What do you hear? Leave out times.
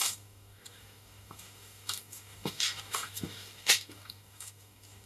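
A small knife scraping and cutting away an old repair on a composite model glider wing.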